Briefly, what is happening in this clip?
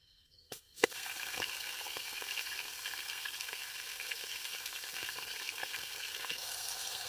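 Broccoli and red pepper frying in a small aluminium camping pot on a portable gas stove.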